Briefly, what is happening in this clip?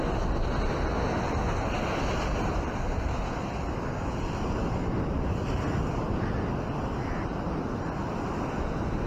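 Surf washing onto a sandy beach, mixed with wind buffeting the microphone in a low, uneven rumble.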